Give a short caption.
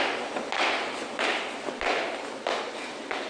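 Marching footsteps of a small squad of uniformed students striding in step on pavement.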